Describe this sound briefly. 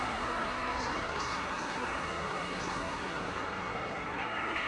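Outdoor trackside ambience.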